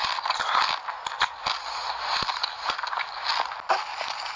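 Close-up chewing of a mouthful of black sesame seeds: a dense, crackling crunch with many sharp little clicks.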